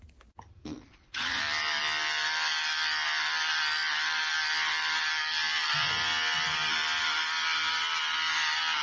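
Electric hair clipper switching on a little over a second in and running with a steady buzz while it shaves the side of the head.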